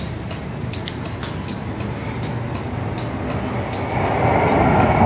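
Mini bike's turn-signal flasher relay ticking faintly and evenly, about three or four clicks a second, as the blinker flashes on test. A soft steady noise comes up near the end.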